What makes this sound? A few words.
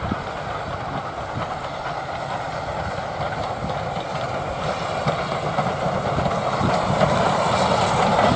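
steam train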